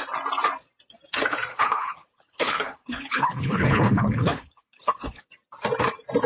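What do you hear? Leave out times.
Dishes and silverware clinking and clattering as they are handled and put away, in many short knocks and clinks.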